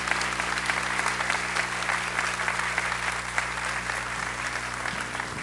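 Audience applauding, a dense patter of claps that thins and fades out near the end.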